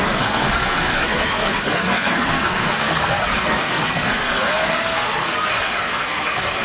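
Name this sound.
blower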